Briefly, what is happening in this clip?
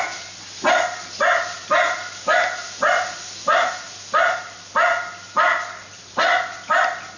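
Recorded dog barking played through a small Bluetooth speaker.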